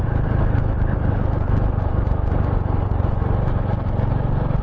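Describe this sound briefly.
Royal Enfield Continental GT 650 parallel-twin engine running while the motorcycle is ridden, under a steady rush of wind and road noise.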